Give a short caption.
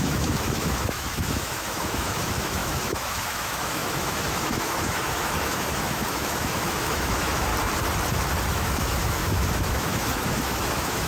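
Heavy thunderstorm rain pouring steadily, with strong wind gusting and a low rumbling underneath.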